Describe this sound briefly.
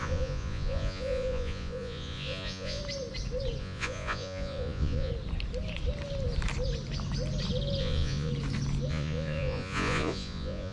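A cat eating raw meat from a plastic tub, with scattered sharp chewing clicks.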